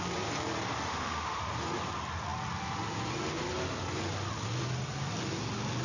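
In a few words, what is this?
car engine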